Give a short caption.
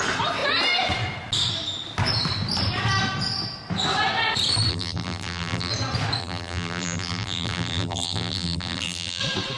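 Basketball bouncing on a hardwood gym floor, irregular knocks, with players' voices throughout, echoing in a large gym.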